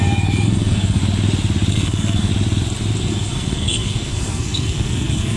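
A crowd of small motorcycles and scooters running and moving off together, a dense, steady engine drone made of many overlapping exhausts.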